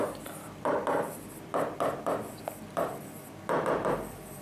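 Marker writing on a whiteboard: about eight short scratching strokes and taps as an equation is written out.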